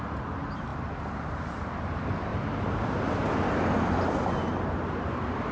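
Steady outdoor background noise: a hiss of road traffic over a low, even hum, swelling slightly midway.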